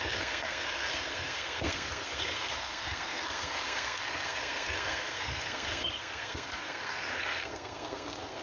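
Chicken and potato curry sizzling as it fries in oil in a pot, stirred with a spatula that clicks and scrapes against the pot now and then. The sizzle eases near the end.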